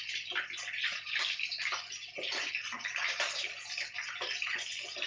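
Minced pork and shrimp balls deep-frying in a wok of hot oil: a steady sizzle with frequent crackles and pops.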